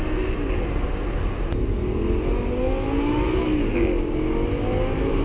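Lamborghini Gallardo LP560-4's V10 heard from inside the cabin while accelerating. The engine note eases off about a second in, then climbs in pitch. Near the middle it drops quickly, as at an upshift, and then climbs again.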